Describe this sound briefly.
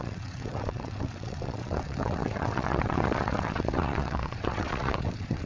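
Strong wind, about 30 miles an hour, buffeting the microphone: a loud, rough rumble that rises and falls in gusts.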